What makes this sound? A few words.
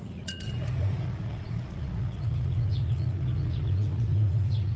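motor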